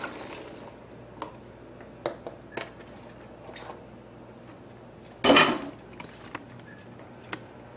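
Chopped cabbage being tipped and shaken out of a plastic container into a stainless steel pot: scattered light taps and clicks, with one louder clatter about five and a half seconds in.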